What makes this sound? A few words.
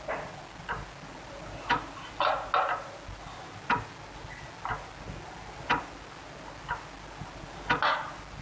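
clock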